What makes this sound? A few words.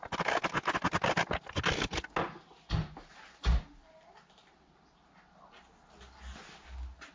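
power tool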